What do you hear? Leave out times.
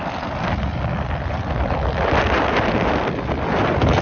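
Off-road truck's engine running hard and rising and falling as the truck drives through shallow water and mud, with wind buffeting the microphone.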